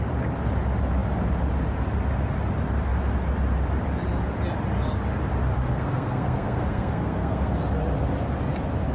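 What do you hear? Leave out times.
A steady low rumble of outdoor background noise, even throughout, with no distinct events.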